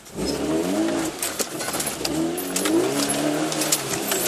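Suzuki SJ413's four-cylinder engine revving hard as the 4x4 drives into a mud hole, the revs surging up and dropping back several times, with knocks and rattles from the body.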